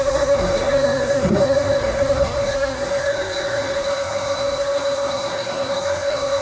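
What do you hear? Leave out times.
Paint spray gun running steadily with a constant hum while spraying silver paint onto a motorcycle frame.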